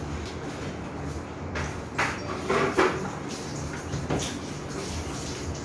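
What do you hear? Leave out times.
Occasional knocks and clatter of kitchen things being handled, over a steady low hum.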